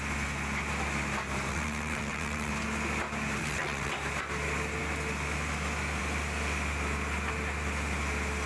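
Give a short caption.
Mitsubishi hydraulic excavator's diesel engine running steadily as it works, heard from the cab, its low hum shifting slightly in pitch while the arm and bucket dig and lift wet mud out of a ditch.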